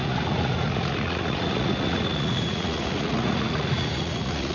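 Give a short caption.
Class 37 diesel locomotives with English Electric V12 engines, hauling a passenger train.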